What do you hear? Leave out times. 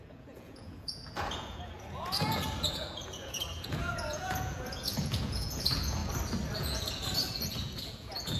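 Basketball game sounds in an echoing gym: the ball bouncing on the hardwood floor, sneakers squeaking and players' voices.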